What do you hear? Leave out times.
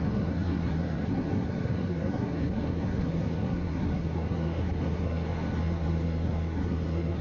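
Steady cabin noise of a Boeing 737-800 in flight: the drone of its CFM56-7B turbofan engines and rushing airflow, a deep hum with a few steady tones on top.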